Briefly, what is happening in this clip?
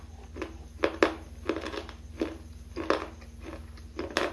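Biting and crunching a hard, dry bar right at the microphone.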